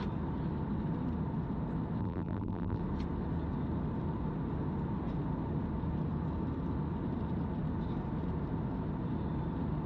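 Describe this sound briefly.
Jet airliner cabin noise: the steady roar of the engines and airflow heard inside the cabin from a window seat, with a faint steady hum and a few faint ticks.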